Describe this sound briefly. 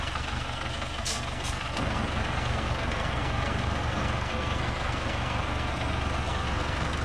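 Diesel engine of a loaded Dongfeng log truck idling steadily, a low even hum.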